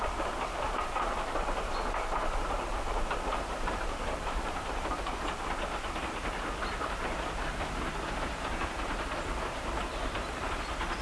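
Steam locomotive and its carriages running in the distance: a faint steady rumble with scattered light clicks.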